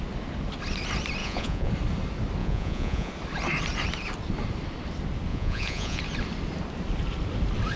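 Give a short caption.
Wind buffeting the microphone with a steady low rumble, over small waves washing against the jetty rocks.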